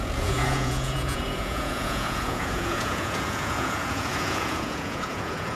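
Engine of a loaded light goods truck running as it drives slowly past at close range on a steel ferry deck.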